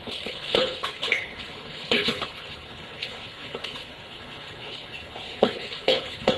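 A plate knocking and scraping against the rim of a steel pressure cooker as spices and chopped vegetables are brushed off it by hand, giving a few sharp, irregular clinks with light pattering of seeds into the water.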